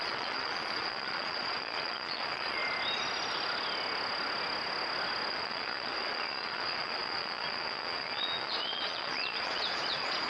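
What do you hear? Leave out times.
Steady high-pitched insect drone over a constant hiss.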